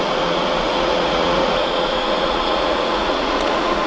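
Steady whirring hiss with a constant hum from a fan running while a steel exhaust bend is TIG welded.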